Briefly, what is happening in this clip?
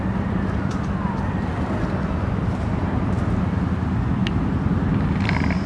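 Steady road traffic noise, a continuous low rumble of passing cars.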